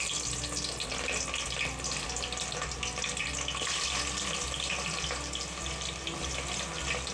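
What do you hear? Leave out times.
Finely chopped onions frying in hot oil in a pan: a steady sizzle with dense crackling.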